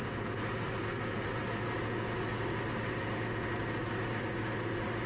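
Diamond DA40 single-engine light aircraft's piston engine and propeller droning steadily in cruise, heard from inside the cabin as a constant low hum with a rush of airflow noise.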